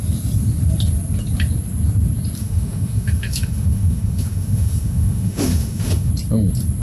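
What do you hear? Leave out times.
A steady low rumble with a thin, steady high-pitched whine above it. A few light clicks of chopsticks and spoons against metal bowls and plates come through it.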